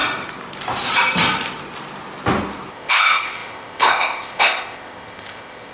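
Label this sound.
knocks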